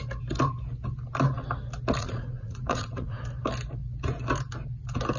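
Ratcheting bit driver on a Leatherman Curl multitool clicking as it drives a wood screw into a board, with a sharp click roughly every half to one second on the back-strokes.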